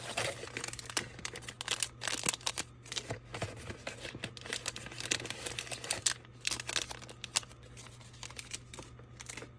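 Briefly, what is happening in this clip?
Scattered plastic clicks and taps from handling a DJI remote controller and its spring-loaded phone clamp.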